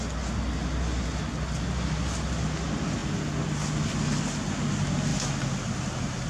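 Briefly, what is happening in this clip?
Outdoor ambience.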